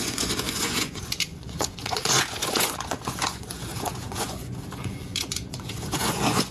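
Cardboard box and paper packaging being pulled open and handled by hand: a steady run of irregular rustling and tearing noises with small knocks.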